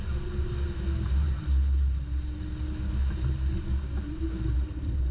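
Strong wind rumbling on the microphone and water rushing past the hull of a J/46 sailing yacht surging downwind through big waves, with a faint steady tone.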